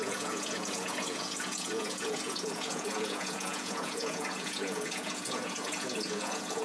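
Fish-tank water trickling and bubbling from a submersible aquarium filter pump, with a steady low hum from the pump.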